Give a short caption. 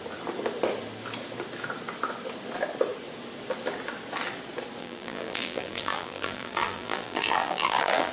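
Cocker spaniel licking and mouthing an ice cube on a wet hardwood floor: scattered faint wet clicks and smacks.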